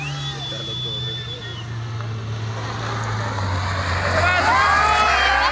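Renault Clio rally car's engine approaching, its low steady note growing louder through the second half until it is close by at the end. Spectators' voices are mixed in near the end.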